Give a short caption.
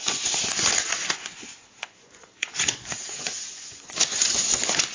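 A sheet of origami paper being handled and folded by hand: rustling and crinkling with small sharp creasing clicks, in bursts separated by short pauses.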